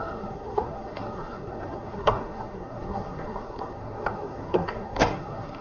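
Scattered light clicks and knocks of a spacer and the lower eye of an Ohlins rear shock being handled and lined up with the suspension linkage, the sharpest about two seconds in and just after five seconds.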